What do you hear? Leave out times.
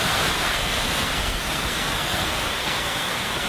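Waterfall rushing, a steady noise of falling water with a low rumble underneath.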